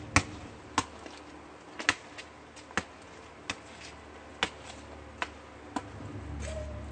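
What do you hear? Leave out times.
A basketball being dribbled on an asphalt driveway.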